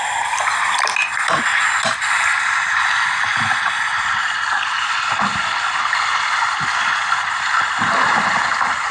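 Water splashing as a freediver who has blacked out is lifted to the surface by a safety diver: a few sharp splashes in the first two seconds, then a steady wash of water noise.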